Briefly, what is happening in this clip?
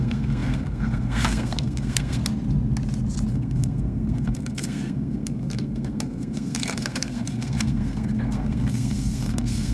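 A black plastic mystery bag being torn and crinkled by hand as a comic book that is stuck inside is worked out of it, in irregular rustles and tearing strokes. A steady low hum runs underneath.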